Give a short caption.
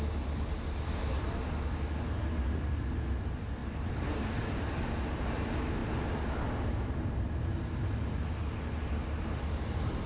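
A vessel's engines running with a steady low drone, heard on the open deck with a broad rushing noise over it.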